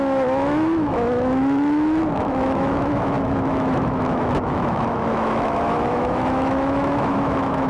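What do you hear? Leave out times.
Benelli TNT 600i inline-four engine accelerating hard, its exhaust note rising and dropping through several quick upshifts.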